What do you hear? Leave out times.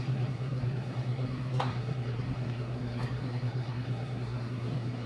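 Steady low machine hum from equipment in a butcher's cutting room. A few scattered light clicks and knocks come from knife work as a boning knife trims a beef top sirloin on the cutting board.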